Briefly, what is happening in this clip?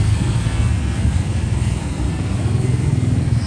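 Steady low rumble of background noise, rising and falling slightly in strength.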